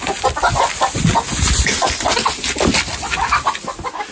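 Several chickens clucking in many short, overlapping calls.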